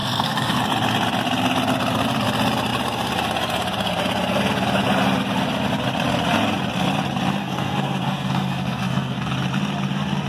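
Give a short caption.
Monster truck engine revving hard as the truck drives on a dirt track, its pitch rising and falling.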